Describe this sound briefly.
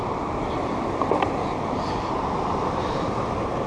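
Steady rush of ocean surf and wind on the microphone, with a handful of short, sharp clicks and taps scattered through it.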